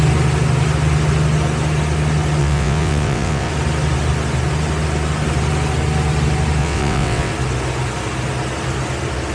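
A boat's engine running steadily while the boat is under way at speed, with a steady rush of water and wind noise over it. The low engine note eases slightly about seven seconds in.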